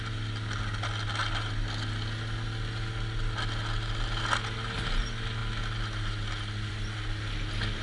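Snowmobile engine running steadily while riding, heard from the rider's seat with wind on the microphone, and a few sharp clicks from the sled.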